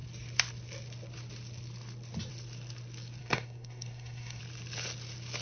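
Plastic packaging wrap crinkling as it is handled and put down, with two sharp clicks about a second and three seconds later.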